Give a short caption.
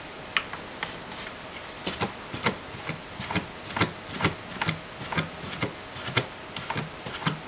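Ragdoll cat digging in cat litter with its paws: irregular scratchy rakes.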